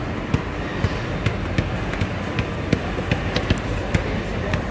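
Irregular sharp knocks, two or three a second, over the steady hum of a busy warehouse store.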